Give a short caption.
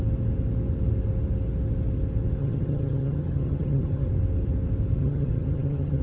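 Steady low rumble of a vehicle's engine idling while stopped, heard from inside the cabin, with a constant hum over it.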